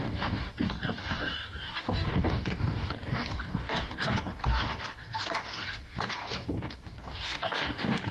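Irregular clicking, rattling and rustling of a wiring harness and plastic plug connectors being handled and pushed down into the dashboard cavity beside a car stereo head unit.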